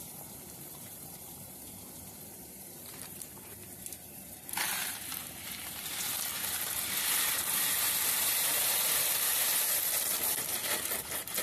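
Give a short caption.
Dry macaroni poured from a cardboard box into a pot of boiling water.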